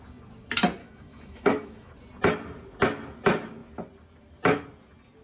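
A milk pitcher knocked on the counter, about seven sharp knocks over four seconds at uneven spacing, each with a short metallic ring. This is the tapping done after steaming, to settle the bubbles in the milk before pouring latte art.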